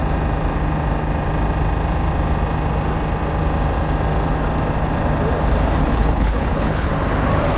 Berlin: Vermessungspunkt Maybachufer / Bürknerstraße - Klangvermessung Kreuzkölln ::: 27.11.2013 ::: 13:33